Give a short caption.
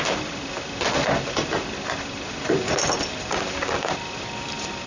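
Tabby cat playing with a catnip toy on a rug: scattered light taps, scuffs and rustles from its paws and body.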